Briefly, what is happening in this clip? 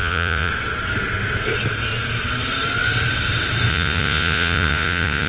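Motorcycle running as it rides along a street, engine drone mixed with wind noise on the camera microphone.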